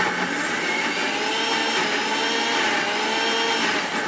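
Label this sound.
blender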